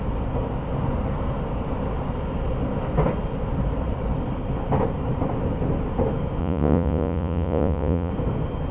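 Running noise inside a JR West 681 series electric limited express car at speed: a steady low rumble of wheels on rail, with a few irregular sharp clacks from the track.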